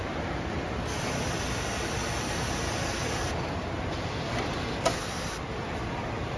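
Pro 24 automatic bagging machine: a hiss of air starts about half a second in and runs for about four seconds as the bag is blown open, with one sharp click near its end. A steady machinery hum runs underneath.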